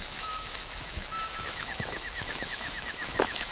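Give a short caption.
Outdoor ambience of songbirds: rapid trills and short whistled notes, over the rustle and irregular footfalls of people walking through tall grass.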